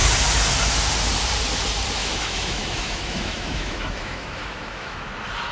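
A brief burst of TV static hiss cuts off, then a wind-like rushing noise with a deep rumble starts and slowly fades over several seconds. Faint steady tones begin to come in near the end.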